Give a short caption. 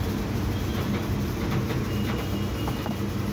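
Steady low rumble with a faint hum, and a few light clicks over it.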